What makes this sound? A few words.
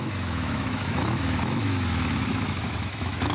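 vehicle engine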